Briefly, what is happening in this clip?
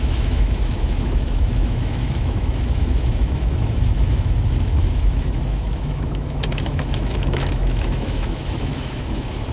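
Heavy rain pattering on a car's windshield and roof, over the steady low rumble of the car and its tyres on a wet road, heard from inside the cabin.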